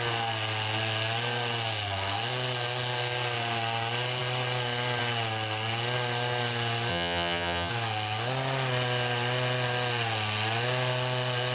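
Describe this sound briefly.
Two-stroke Stihl chainsaw in a Logosol chainsaw mill, running at full throttle as it rips a maple log lengthwise. The engine note holds steady but sags briefly in pitch several times as the cut loads it.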